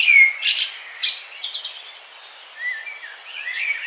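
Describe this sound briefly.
Several birds chirping and twittering in short, scattered bursts.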